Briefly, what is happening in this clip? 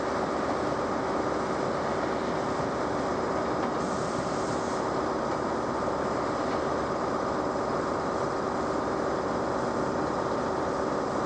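Steady drone of a diesel train's engine.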